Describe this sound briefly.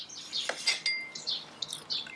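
Birds chirping repeatedly, with a few sharp clinks of tableware.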